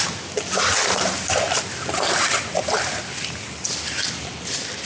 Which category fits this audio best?
Sound effects > Human sounds and actions